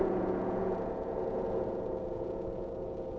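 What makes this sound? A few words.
chime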